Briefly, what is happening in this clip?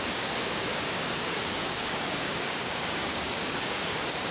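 Shiraito Falls, hundreds of small falls spilling down a curved rock cliff, giving a steady, unbroken rush of falling water.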